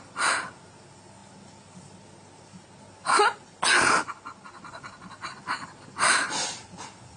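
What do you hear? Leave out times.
A cat hissing in warning: a string of short, sharp hisses.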